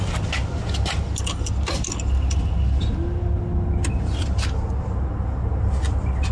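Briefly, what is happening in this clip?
Car keys jingling and clicking lightly in the ignition over a low steady rumble.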